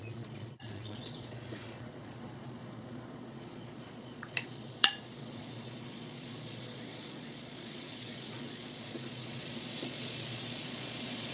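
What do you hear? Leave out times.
Thinly sliced chicken sizzling on a hot Blackstone flat-top griddle.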